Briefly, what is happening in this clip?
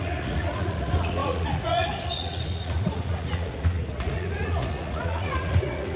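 Basketball dribbled on a hardwood gym floor, its bounces heard as sharp thuds over a steady background of players' and spectators' voices in the large gym.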